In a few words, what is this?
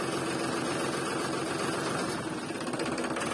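tractor engine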